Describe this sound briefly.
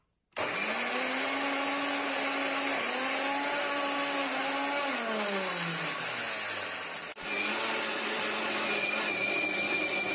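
Electric mixer grinder with a steel jar churning fresh cream and ice cubes to separate butter.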